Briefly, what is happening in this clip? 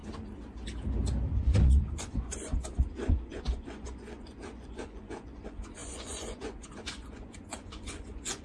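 Close-miked eating by hand: chewing and mouth sounds on rice and chicken, with fingers rubbing and scraping rice across a steel plate, in many small clicks and short rustles.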